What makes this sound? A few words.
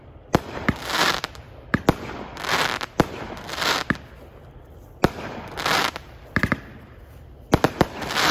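fireworks cake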